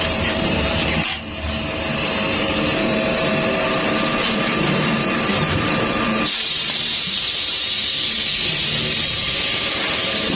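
Blow molding machine's extruder running steadily: a machine hum with a few held tones, broken by a few sharp knocks.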